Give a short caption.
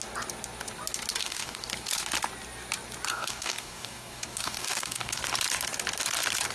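Plastic snack bag crinkling in irregular bursts as it is handled and turned over in the hand.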